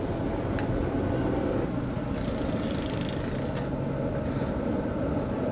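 Steady roadside traffic noise with engines running, and a single short click about half a second in.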